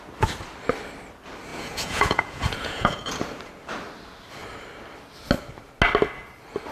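Metal parts being handled: a Ferguson 23C diesel engine's connecting-rod cap and its bearing shell clinking and knocking as they are taken off and wiped with a rag. Several sharp clacks, the loudest a pair about five and a half seconds in.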